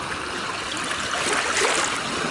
Les Portes-en-Ré, France - The whales beach on Ré island
Recording of the sea during one hour on the whales beach. At the beginning, teenagers are loudly playing. Just after I move on the right, behind big rocks. It's low tide. Waves are small, ambiance is quiet. Young children are playing on the beach or in the water. On the distant whales beacon, a storm thuds.